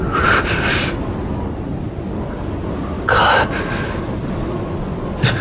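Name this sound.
human breath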